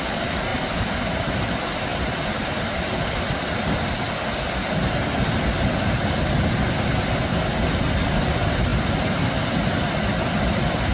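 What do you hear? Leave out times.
Small, low waterfall pouring over rocks into a shallow stream: a steady rush and splash of falling water with a deep rumble underneath.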